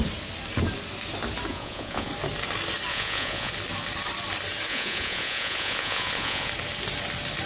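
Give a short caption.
Pork sizzling on a small charcoal grill, the hiss swelling and easing in several bouts, with a few sharp clicks.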